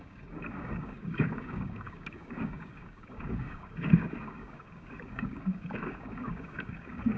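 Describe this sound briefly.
Racing canoe being paddled: paddle strokes pulling through the water, with water splashing and rushing along the hull and a few sharp clicks.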